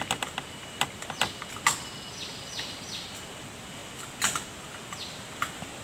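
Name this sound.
wild boar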